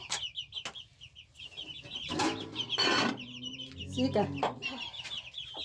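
Chickens clucking, with a steady run of short high chirps several times a second and one louder call about three seconds in.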